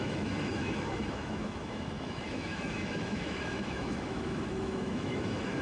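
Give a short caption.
Frecciargento high-speed electric train rolling past and away along a curve, its wheels squealing in several steady high tones over the running noise.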